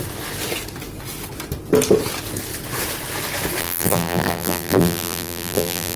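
Clear plastic bag crinkling and rustling as it is pulled off a water pump, with a few sharp clicks and knocks from handling the pump in its foam packing, the loudest about two, four and five seconds in.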